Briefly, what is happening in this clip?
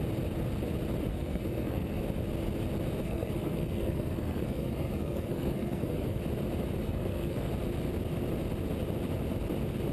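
Yamaha snowmobile engine running steadily at cruising speed, a single even engine note under heavy low rumble from wind on the microphone. No change in pitch or level throughout.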